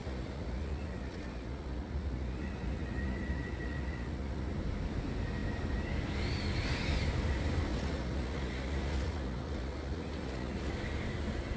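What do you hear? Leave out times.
Hurricane-force wind and driving rain, with the wind buffeting the microphone.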